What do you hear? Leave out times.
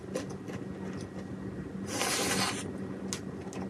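Scattered light clicks and scrapes of tableware as the last of a meal is eaten, over a steady low hum.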